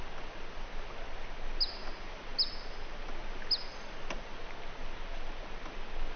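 Steady hiss of water trickling around a gliding canoe, with a small bird calling three short, high, falling chirps about a second apart in the middle.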